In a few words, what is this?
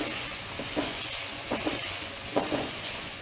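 stir-frying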